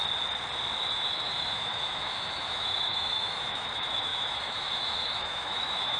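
Crickets chirring in a steady, unbroken high-pitched chorus over a faint hiss.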